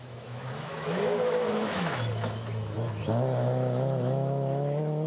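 Rally car engine at full throttle on a gravel stage, revs climbing as it approaches. The revs drop sharply about two seconds in, then pull steadily upward again, with a rush of tyre and gravel noise around the drop.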